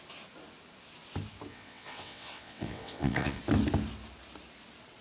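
Handling knocks on a tabletop: a single knock about one and a half seconds in, then a short flurry of thumps and bumps around three to four seconds in as the boot and camera are handled.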